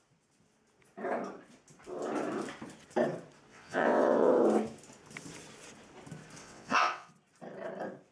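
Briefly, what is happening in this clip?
Chihuahua growling and barking in short bursts as it goes for the owner's feet. It opens with a high yelp.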